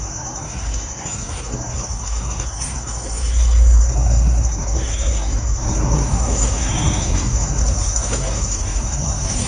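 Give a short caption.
Insects trilling in a steady, high-pitched chorus that goes on without a break.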